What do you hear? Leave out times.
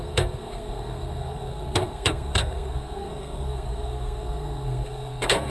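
Hammer blows on metal, struck in irregular clusters of two to five, as the broken-down off-road rally car is worked on, heard from inside the cabin over a steady low hum.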